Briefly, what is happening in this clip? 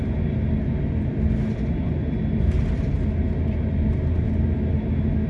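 Steady low rumble inside an airliner's cabin as it taxis after landing, with a few brief clicks.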